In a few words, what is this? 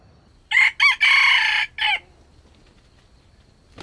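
chicken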